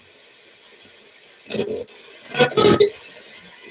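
A manual-tune radio being swept across the dial as a spirit box: faint static, then about two seconds in, two short chopped bursts of broadcast sound as it passes stations.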